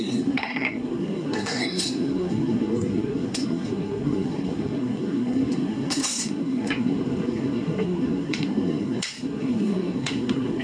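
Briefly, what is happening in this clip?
Hand hammer striking a hot punch driven through a glowing iron bar on an anvil, hot-punching a hole.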